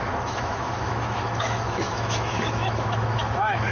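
A steady low hum with a few faint knocks, then a short vocal sound from a person near the end.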